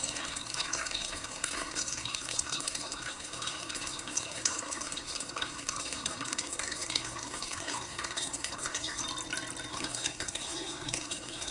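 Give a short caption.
Water trickling steadily, with many small drips and splashes.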